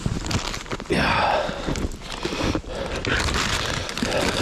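A person moving in deep snow: footsteps crunching and clothing rustling close to a body-worn microphone, with a louder rush of noise about a second in.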